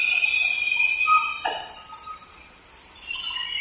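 Several high, steady ringing tones that fade near the end, and a single knock about halfway through as a timber plank is set down on the stack.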